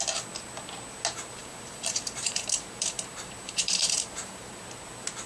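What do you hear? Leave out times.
Parrotlet moving about a wire cage: faint, scattered clicks and short scratchy rustles of claws and beak on the bars and toys, in two busier spells.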